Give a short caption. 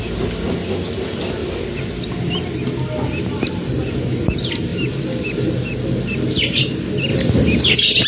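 Budgerigars cheeping.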